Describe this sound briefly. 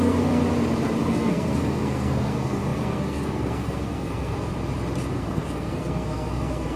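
A Ford Cargo 2628 dump truck's diesel engine runs steadily as the truck drives slowly along a dirt farm track.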